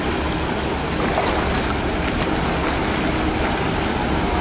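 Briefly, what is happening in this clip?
Waves breaking and washing against a stone breakwater, with wind rumbling on the microphone.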